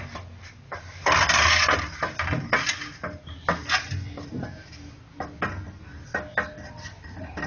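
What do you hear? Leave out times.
Utensils knocking and scraping against a round aluminium baking pan as sauce is poured into it and spread with a wooden spoon.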